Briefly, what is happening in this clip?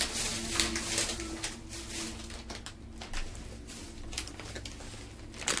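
Plastic grocery and produce bags rustling and crinkling as groceries are handled and set down on a tiled floor, with a few sharp knocks of items being put down.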